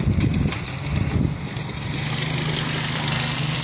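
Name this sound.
go-kart engine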